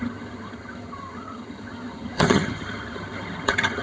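Aerial firework shells bursting: one sharp bang with an echoing tail about halfway through, then a quick run of smaller cracks near the end.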